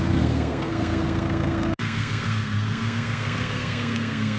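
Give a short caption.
Engines of modified off-road 4x4s running hard, the note rising and falling in repeated revs, with sudden switches from one vehicle's engine to another's.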